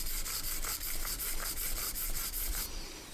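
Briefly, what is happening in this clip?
Brass lighter shell being sanded with a sanding block in rapid back-and-forth scraping strokes, with a few short pauses, to flatten the small unevenness left from its dents.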